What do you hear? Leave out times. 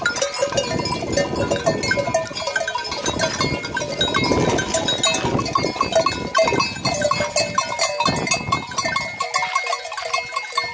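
A large herd of goats milling about, their neck bells clinking and jangling continuously.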